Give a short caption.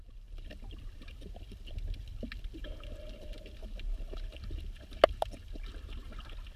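Muffled water sound picked up by a camera held underwater while snorkelling.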